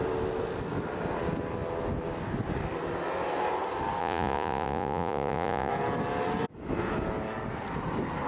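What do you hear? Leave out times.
Several Vespa scooters' two-stroke engines racing round the circuit, their overlapping notes rising and falling in pitch as the riders accelerate and back off.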